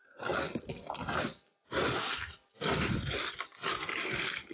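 Broken concrete rubble and gravel being scraped and pulled by hand along a slab edge, crunching in about four bursts.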